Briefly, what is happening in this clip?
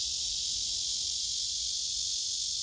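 Male cicadas singing.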